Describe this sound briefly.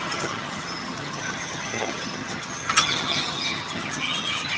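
Birds chirping and calling faintly in the background.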